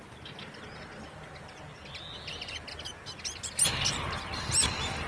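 A small mouse, caught by a cat, squeaking faintly twice, about three and a half and about four and a half seconds in; the rest is near silence with faint outdoor ambience.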